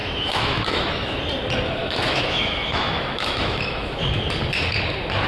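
Badminton rally: repeated sharp smacks of rackets striking the shuttlecock, several a second at times, with short squeaks of court shoes on the gym floor, echoing in a large sports hall.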